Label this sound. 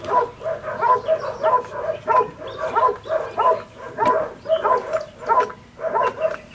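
dog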